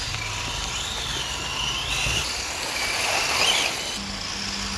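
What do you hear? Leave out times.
Electric 1/10-scale RC rally cars driving on tarmac: motor whines that rise and fall in pitch again and again as they speed up and slow down, with tyre noise swelling as a car passes close by.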